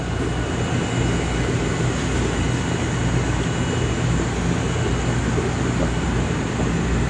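Steady mechanical room noise: an even hiss over a low, constant hum, the running of the shop's machinery.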